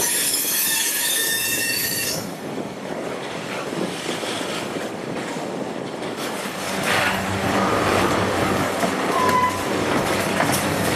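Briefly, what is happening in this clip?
Canadian National freight train rolling past, with steady wheel-on-rail noise.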